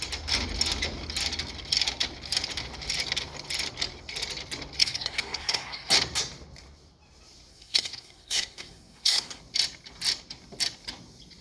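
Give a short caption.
Lever chain hoist ratcheting as the chain is tightened to pull out the crushed rear corner of a car body.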